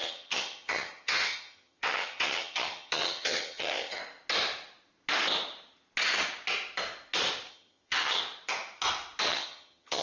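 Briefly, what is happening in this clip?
Tap shoes' metal taps striking a practice board, danced unaccompanied: quick sharp clicks in rhythmic phrases of several strikes, separated by brief pauses.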